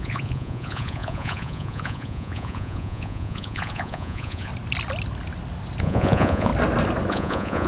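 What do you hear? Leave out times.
Shallow river water lapping and splashing at a rocky shore as a hooked smallmouth bass is brought in close, with many small sharp splashes over a low steady hum.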